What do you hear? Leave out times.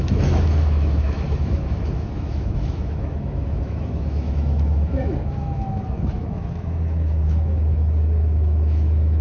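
A city transit bus heard from inside while riding.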